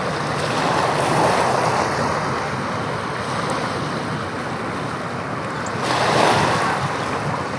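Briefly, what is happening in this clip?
Rough sea surging and breaking in a strong wind, rising and falling in several swells, with wind buffeting the microphone.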